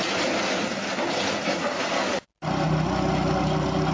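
Tractor-powered firewood processor running, a steady rushing machine noise that cuts off abruptly about two seconds in. A small branch chipper's motor then runs with a steady low hum.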